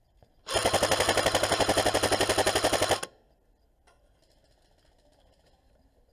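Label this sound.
airsoft rifle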